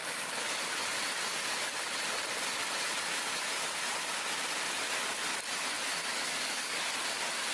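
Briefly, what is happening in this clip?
Steady water noise with a few faint clicks.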